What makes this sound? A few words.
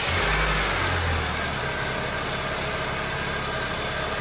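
car engine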